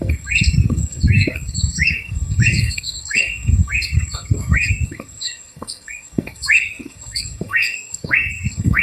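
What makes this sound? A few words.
bird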